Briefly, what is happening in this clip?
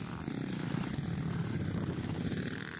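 A small off-road engine running, its pitch and level rising and falling.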